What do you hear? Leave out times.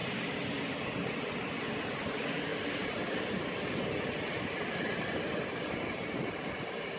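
PKP Intercity passenger train hauled by an EU07-family electric locomotive passing close by: wheels clattering on the rails and a motor whine that rises as it approaches and falls away after it goes by.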